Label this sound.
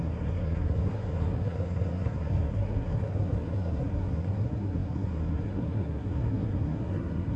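loader engine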